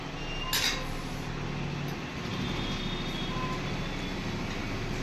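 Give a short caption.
Forks and spoons clinking and scraping on steel plates while children eat.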